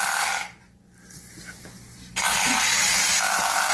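Battery-operated bump-and-go pirate ship toy running, its geared mechanism making a steady rattling creak meant to sound like creaking boards. The sound cuts out about half a second in and starts again about two and a half seconds in.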